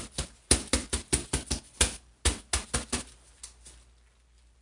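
Fingers quickly tapping a wet, ink-sprayed sheet of deli paper down onto another sheet to print it off, about four or five light taps a second for some three seconds, then stopping.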